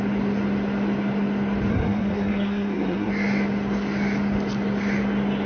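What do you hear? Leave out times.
A steady, even hum with one unchanging low tone, like a fan or other small machine running, with a few faint clicks of a small screwdriver and tweezers on the watch movement's parts.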